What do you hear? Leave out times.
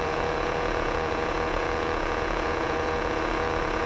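Two-seater Indy car's engine running flat out at steady high revs at racing speed, heard onboard from the open cockpit. Its pitch holds almost unchanged throughout, with no gear changes or lifts.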